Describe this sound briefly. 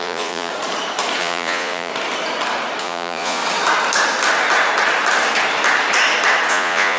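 Badminton rackets striking a shuttlecock during a rally, sharp hits ringing in a large hall.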